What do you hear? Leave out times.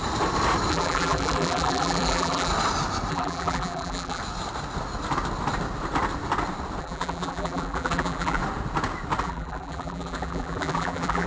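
GWR 56xx class 0-6-2 tank steam locomotive No. 5619 and its coaches passing close by. It is loudest as the engine goes past.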